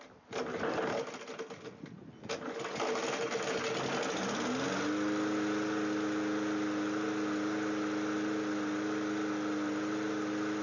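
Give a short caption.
Push lawn mower's small four-stroke engine being pull-started after priming: a couple of tugs on the recoil starter.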